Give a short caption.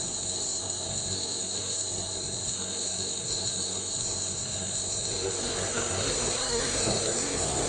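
Steady high-pitched insect chorus, a continuous trill in two pitches.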